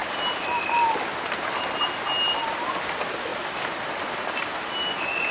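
Forest ambience: a steady hiss, with a bird calling short high whistled notes, a few of them in pairs, and a couple of lower sliding whistles.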